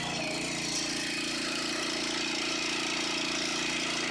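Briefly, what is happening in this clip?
Predator 212cc single-cylinder four-stroke engine (a Honda GX200 clone) running steadily a little above idle while it drives the log splitter's hydraulic pump. Its tone shifts slightly a few times.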